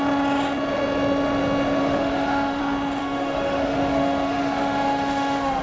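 Electric motor and propeller of an Easy Glider RC motor-glider heard from its onboard camera, running at a steady high pitch with a wavering whine over a rush of air, stopping near the end.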